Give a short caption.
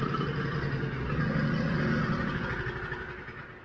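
Crocodile growling: four long, rough, low rumbling calls with short breaks between them.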